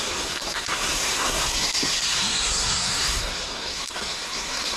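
Baitcasting reel spool whirring for under two seconds during a cast, its pitch falling slightly as the spool slows. A single sharp click follows about four seconds in, over a low rumble.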